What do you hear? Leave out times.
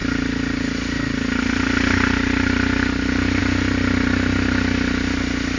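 Suzuki KingQuad 700 ATV engine running on the move over a dirt trail. The throttle is eased off and back on a few times.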